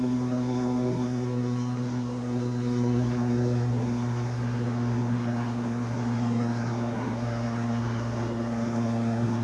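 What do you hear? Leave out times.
A steady mechanical hum made of two unchanging tones, a low one and one an octave above, with light wind noise on the microphone.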